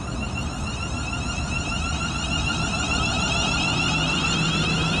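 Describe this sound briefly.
Class 350 Desiro electric multiple unit accelerating toward and past.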